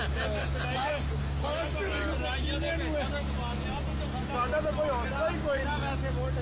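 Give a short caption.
Motorboat engine running with a steady low drone, with several people chattering over it.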